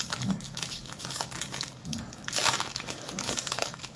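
Foil wrapper of a Yu-Gi-Oh trading card booster pack crinkling and tearing as fingers pull it open, a fast irregular crackle that is busiest a little past halfway.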